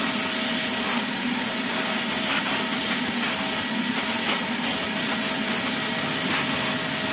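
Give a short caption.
Truper ASP-06 23-litre wet/dry drum vacuum running steadily with a constant whine while its brush nozzle is worked over a carpet floor mat, sucking up dirt.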